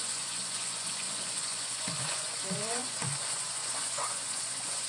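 Ground beef sizzling steadily in a frying pan as it browns in its own fat and juices, with a spoon stirring through the meat near the end.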